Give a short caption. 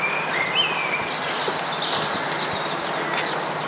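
Small birds chirping over a steady background hum.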